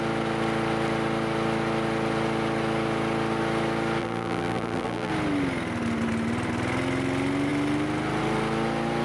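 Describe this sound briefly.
Propane-fuelled push lawn mower engine, a small single-cylinder four-stroke, running loudly.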